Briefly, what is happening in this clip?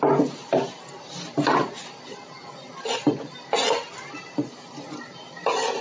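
Kitchen knife knocking and scraping on a wooden cutting board as diced red onion is swept into a glass bowl.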